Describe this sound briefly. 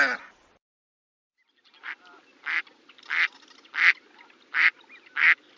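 Duck quacking in three separate series. First comes a quick burst of about six loud, harsh quacks.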